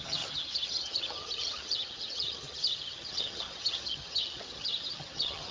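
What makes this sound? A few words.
bird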